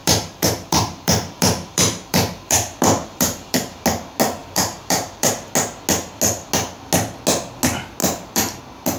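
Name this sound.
hammering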